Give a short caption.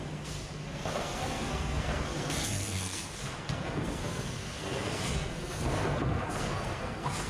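Factory assembly-line noise: two short bursts of compressed-air hiss.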